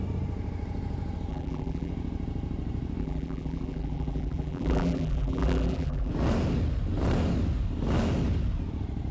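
2021 Suzuki V-Strom 1050 XT Tour's 1,037 cc V-twin idling through a Blackwidow aftermarket silencer, just after starting. About halfway through it is revved five times in quick succession, each rev rising and falling, then it settles back to idle.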